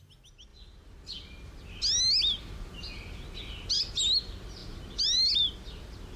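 A songbird singing short phrases of quick rising and falling whistles, one every second or two, over faint steady background noise; the first second is near silent.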